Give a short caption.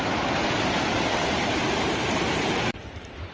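Steady rush of river rapids, white water churning over shallow riffles.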